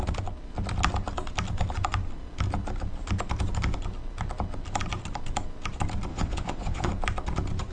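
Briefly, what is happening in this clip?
Continuous fast typing on an XD75 keyboard in a bamboo case fitted with Aliaz silent switches: an unbroken stream of keystrokes with no pauses.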